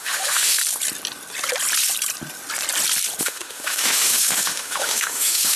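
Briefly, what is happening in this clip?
Plastic ice skimmer scooping slush and water out of an ice-fishing hole: repeated sloshing and trickling as the scoop is dipped in and lifted out.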